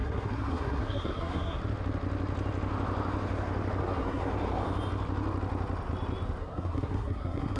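Ducati Monster's L-twin engine running steadily as the motorcycle rides along at road speed, with wind rush over the microphone.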